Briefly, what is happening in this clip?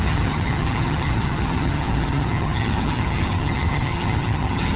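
Freight train of covered hopper wagons, run as a load-test train on newly built track, rolling away over the rails: a steady low rumble of wheels with a few faint clicks.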